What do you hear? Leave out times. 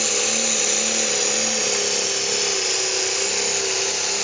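Limited Pro Stock pulling tractor's turbocharged diesel engine running and building revs.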